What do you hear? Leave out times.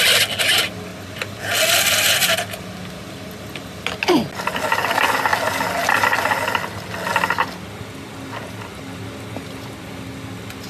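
Hand-cranked coil winding jig whirring in four short spells of cranking.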